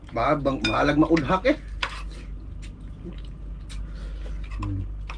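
Spoons and forks clinking and scraping against plates and bowls as several people eat, a scatter of short sharp clinks. A person's voice is heard for about a second and a half near the start.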